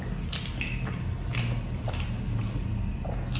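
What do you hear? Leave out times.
Close-miked chewing and wet lip smacking of a person eating rice and curry, with many short irregular mouth clicks and crunches over a low steady hum.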